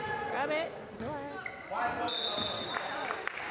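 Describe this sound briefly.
Basketball game sound in a gym: the ball bouncing on the hardwood, sneakers squeaking during play, and crowd voices echoing around the hall.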